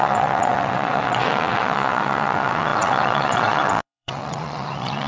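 A small songbird singing, short high chirps repeated in quick phrases, over a steady rushing background hiss. The sound cuts out completely for a moment about four seconds in.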